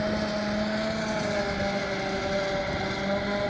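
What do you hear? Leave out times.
John Deere tractor running under steady load, driving a JF 1350 trailed forage harvester as it chops grass and blows it into a silage trailer: a loud, even mechanical drone with a steady held hum.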